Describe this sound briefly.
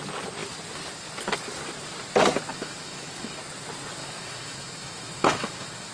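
Split mixed-hardwood firewood knocking as pieces are set down onto a woodpile.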